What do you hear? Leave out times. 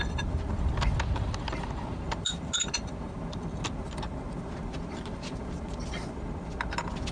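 Scattered light metallic clinks and rattles from hand work at a steel milling-machine vise: steel chips being brushed out and tooling and a steel plate being handled and set in the vise.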